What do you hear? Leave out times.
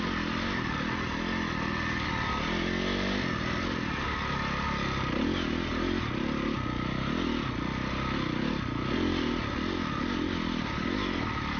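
Honda CRF250R dirt bike's single-cylinder four-stroke engine running under way, its revs rising and falling again and again with the throttle.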